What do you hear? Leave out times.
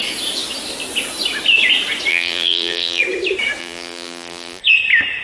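Several songbirds singing and chirping, with rapid high trills among the calls.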